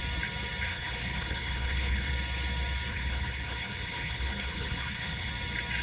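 16mm film projector running: a steady motor hum with a few faint ticks.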